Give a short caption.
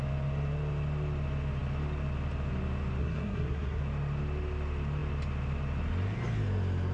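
Side-by-side UTV engine running at low, mostly steady revs while crawling over rocks.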